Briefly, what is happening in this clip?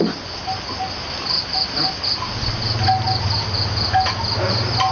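Insects trilling steadily in a high, finely pulsed chirr.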